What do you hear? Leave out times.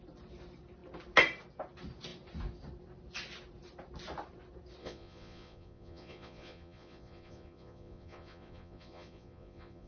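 Dough being mixed by hand with a spatula in a stainless steel bowl.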